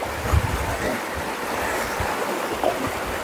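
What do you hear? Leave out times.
Running river water, a steady rushing.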